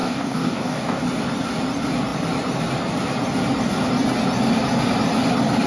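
Hand-built, LPG-fired scale live-steam locomotive running under steam: a steady hiss and rumble that grows a little louder.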